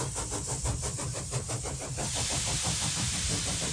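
Steam engine running with a quick, even rhythm of exhaust beats; about two seconds in, a steady hiss of steam joins and carries on.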